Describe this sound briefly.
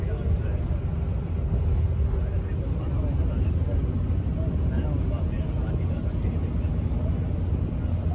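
Intercity bus engine and road noise heard from inside the cabin while driving at speed: a steady deep drone.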